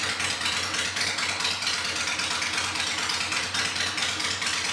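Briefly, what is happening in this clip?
Honda Shadow VLX's 583 cc V-twin engine running steadily at idle through aftermarket exhaust pipes.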